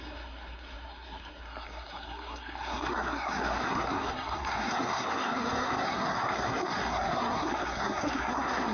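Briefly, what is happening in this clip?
Water sloshing and swishing around a wader's legs as he moves through a shallow creek.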